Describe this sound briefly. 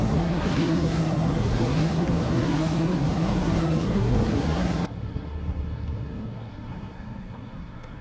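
Motorboat engine running at speed, with wind and water rushing past over steady engine tones.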